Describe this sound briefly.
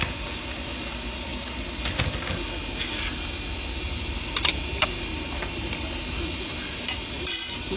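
Food-handling noises at a stainless-steel bowl on a stone slab: scattered light clinks and knocks of the metal bowl as goat legs are lifted and turned in wet masala paste.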